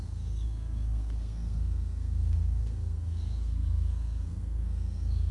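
A steady low rumble runs throughout, with faint squeaks from a marker writing on a whiteboard.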